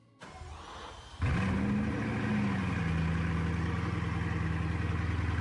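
Bugatti Chiron's quad-turbo W16 engine being started. After a brief hush and about a second of starter cranking, it fires about a second in with a short rev flare that rises and falls back into a steady idle.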